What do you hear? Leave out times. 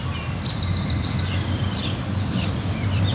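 Outdoor ambience.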